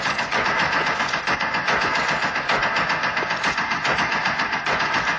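A fast, continuous rattle of sharp cracks, many a second, that runs without a break.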